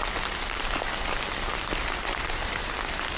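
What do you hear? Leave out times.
Steady rain falling, an even hiss dotted with many separate drop ticks.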